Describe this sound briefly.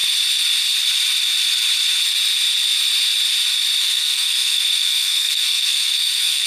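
Sandpaper held against a workpiece spinning in a metal lathe: a steady, even hiss that does not change.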